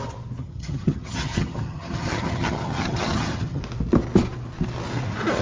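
Cardboard carton flaps and foam packing blocks being handled and slid against each other: rustling and scraping, with a few light knocks as the box is shifted.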